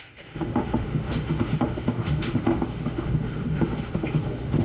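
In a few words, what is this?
drill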